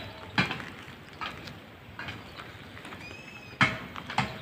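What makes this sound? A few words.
footsteps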